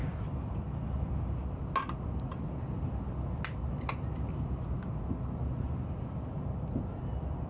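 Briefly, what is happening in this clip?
Steady low rumble of a Chinese high-speed train running, heard from inside the passenger cabin.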